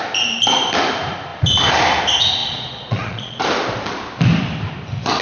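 Squash rally: the rubber ball cracking off rackets and the court walls in quick succession, each hit ringing in the hall, with shoes squeaking briefly on the court floor between shots.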